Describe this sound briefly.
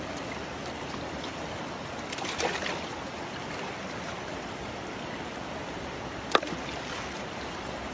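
Fast-running river rapids rushing steadily over rocks.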